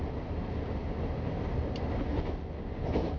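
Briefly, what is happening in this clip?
Ferrovie Nord commuter train running at speed, heard from on board: a steady low rumble of wheels on rail.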